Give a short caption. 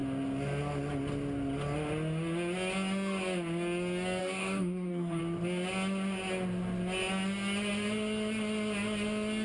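A Kia one-make race car's engine heard from inside the cabin at racing speed. Its note climbs and falls with throttle and braking, with several sudden steps in pitch at the gear changes.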